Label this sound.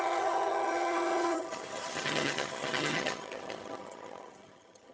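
train horn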